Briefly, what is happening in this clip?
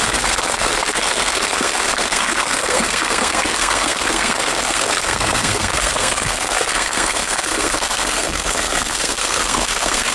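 Water running steadily.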